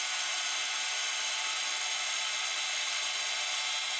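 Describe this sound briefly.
Metal lathe turning a rusty steel tube with a carbide insert, cutting the rust scale away.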